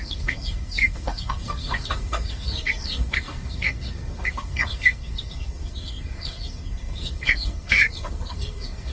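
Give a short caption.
Young chickens peeping.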